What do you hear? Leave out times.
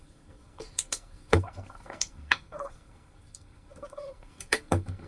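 Plastic acrylic paint tubes being handled on a table: scattered sharp clicks and knocks as tubes are picked up, set down and their caps worked.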